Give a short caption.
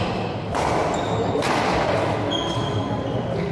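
Badminton rally.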